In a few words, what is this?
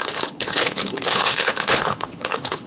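foil wrapper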